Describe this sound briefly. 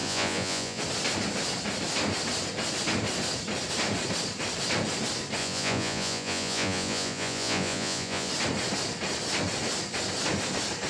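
A band of large double-headed dhol drums beaten with sticks in a loud, fast, dense rhythm.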